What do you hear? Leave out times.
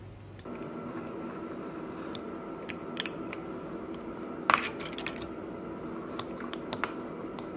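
Metal wire masher clinking and tapping against a glass beaker while mashing soft red fruit: irregular sharp clicks with soft squishing.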